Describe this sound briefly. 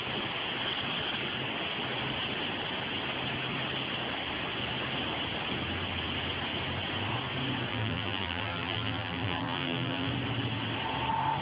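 Rushing river water, loud and steady, with the engine of a heavy log truck running under load as it wades through the current.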